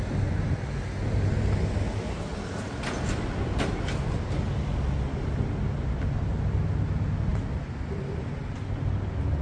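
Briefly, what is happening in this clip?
Steady low rumble of road traffic in an open city street.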